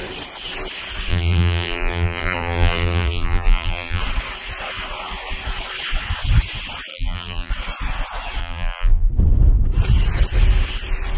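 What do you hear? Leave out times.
Ryobi 1600 psi electric pressure washer's turbo nozzle blasting water onto asphalt roof shingles, a steady hissing spray that strips off moss.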